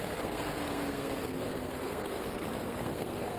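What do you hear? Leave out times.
F1 racing sidecar's engine running hard, heard onboard over heavy wind and road noise.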